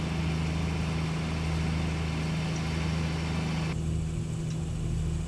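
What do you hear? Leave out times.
Steady low drone of the trawler's diesel engine heard from inside the boat while cruising under power, with a slow, regular pulsing underneath.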